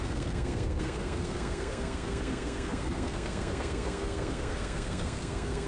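Heavy rain drumming steadily on a car's roof and windows, heard from inside the car, with a low rumble of thunder swelling about half a second in. A faint steady hum runs underneath.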